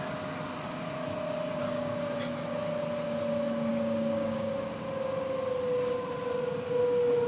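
Electric S-train running, heard from inside the carriage: the traction motors whine in a tone that slowly falls in pitch over the steady rumble of the wheels on the track, as the train slows for a station.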